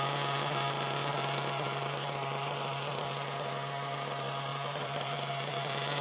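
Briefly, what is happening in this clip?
AGAMA A215 1/8-scale nitro buggy's glow engine idling steadily while the car stands still, with a high, buzzing two-stroke note that swells slightly in loudness now and then.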